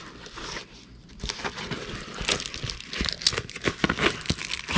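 Clear plastic film on a diamond painting canvas crinkling as the canvas is handled and bent. It is fairly quiet at first, then a dense run of small crackles starts about one and a half seconds in.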